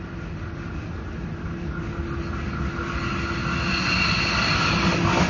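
EP1M electric locomotive with a passenger train approaching, growing steadily louder as it nears. A steady whine comes in about halfway through, and there is a brief clack near the end as the locomotive draws level.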